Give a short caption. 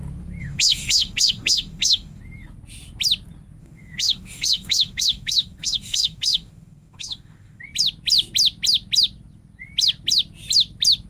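Bar-winged prinia (ciblek) singing.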